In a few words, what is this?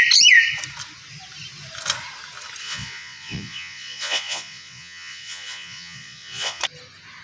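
myna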